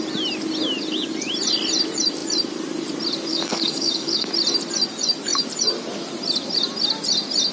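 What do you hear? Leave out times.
Bird calls.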